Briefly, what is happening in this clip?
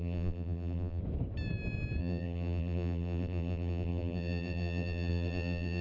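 Airflow rushing over the camera microphone in paraglider flight. It makes a heavy, steady rumble.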